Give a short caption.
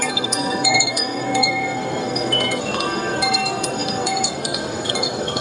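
Koshi chime, a bamboo tube with tuned metal rods struck by an inner clapper, swung by hand on its cord. It rings in a continuous run of overlapping bright tones over a steady background rush.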